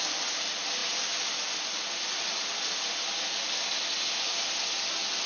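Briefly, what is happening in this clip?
Bacon frying in a skillet: a steady sizzle, with a few light taps as the strips are turned with chopsticks.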